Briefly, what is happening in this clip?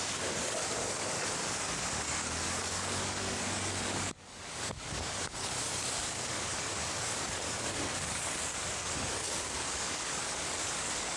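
Steady, loud rushing outdoor noise.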